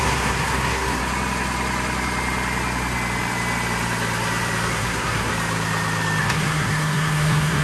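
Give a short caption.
2003 Chevrolet Trailblazer's 4.2-litre inline-six idling steadily just after a water pump replacement, with a faint whine that slowly falls in pitch; no grinding, and the owner judges that it sounds good.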